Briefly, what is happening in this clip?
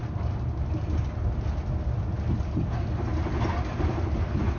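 Cabin sound of a 2019 New Flyer XD60 articulated diesel bus: a steady low engine and running rumble.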